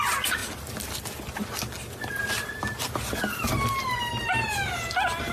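Chihuahua puppy howling in thin, high whines. A long falling one comes at the start, a short one about two seconds in, and a long one from about three seconds in that falls and then rises again near the end.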